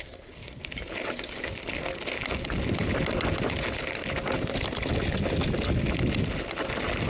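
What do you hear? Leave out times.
Hardtail mountain bike riding down rough dirt singletrack: knobby 26x2.5 Continental Mountain King tyres rolling over dirt and grass, with the bike rattling and clicking over bumps and a noisy rush of wind on the microphone.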